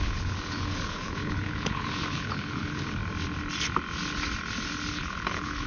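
A steady mechanical motor hum, with a few faint ticks.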